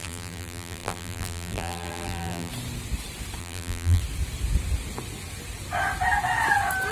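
A rooster crowing: a fainter crow about one and a half seconds in, then a louder, closer crow near the end that holds its note and falls away. A few sharp clicks come between them.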